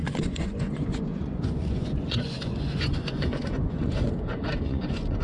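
Light metallic clicks and scrapes as an M12 x 1.25 nut is handled and threaded by hand onto a stud on an exhaust header flange, over a steady low background rumble.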